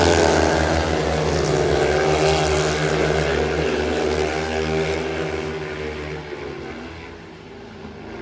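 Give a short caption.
Several speedway bikes, 500 cc single-cylinder methanol-burning engines, racing at full throttle around the oval.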